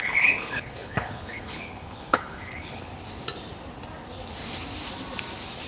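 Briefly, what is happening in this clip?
Chickens clucking and calling.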